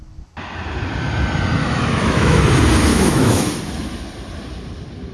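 Twin-engine jet airliner passing low overhead on final approach to land. Its engine noise comes in suddenly about half a second in, swells to a peak about three seconds in, then falls away with a dropping pitch.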